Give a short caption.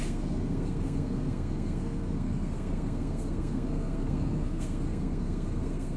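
MAZ-103 city bus driving at steady speed, heard from inside the passenger cabin: an even engine and road rumble with a constant whine running under it, and a few faint rattles.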